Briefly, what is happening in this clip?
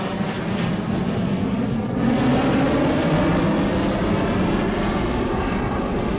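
F-4 Phantom II jet fighter making a pass.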